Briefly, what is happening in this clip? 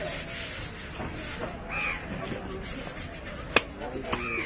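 A large knife scraping and cutting through a seer fish on a wooden chopping block.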